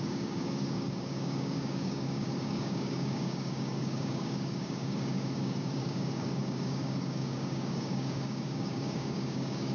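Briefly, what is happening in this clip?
Small single-engine propeller airplane's piston engine and propeller droning steadily, heard from inside the cockpit.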